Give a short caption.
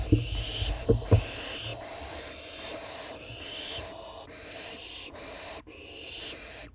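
Owlets in a nest box giving raspy, hissing begging calls over and over.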